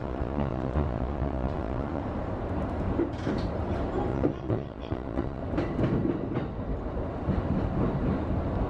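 JR East E231-series electric train running at speed, heard from the driver's cab: a steady rumble of wheels on rail with irregular clicks and knocks as the wheels pass over rail joints and track.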